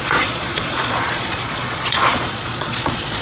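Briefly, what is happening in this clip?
Chicken and vegetables sizzling in a hot frying pan while being stirred, with a few sharp knocks of the stirring utensil against the pan.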